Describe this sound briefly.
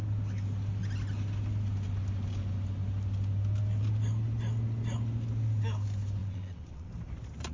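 Truck engine running at low speed, heard from inside the cab on a rough dirt track. Loose items click and rattle throughout.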